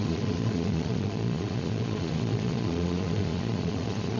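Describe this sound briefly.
ATR 72-600's turboprop engine and propeller heard from inside the cabin, running with a steady hum of several tones.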